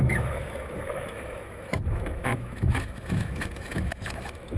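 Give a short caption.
Muffled sloshing and gurgling of ice water with many knocks, clicks and rubbing against a GoPro's waterproof housing, heard through the housing as the camera is tumbled and handled in the water.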